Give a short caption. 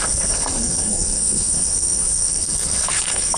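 Open-air ambience by a reservoir: a steady high-pitched drone under a low wind rumble, with scattered rustles and clicks in the grass.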